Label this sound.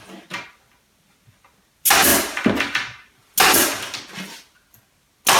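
staple gun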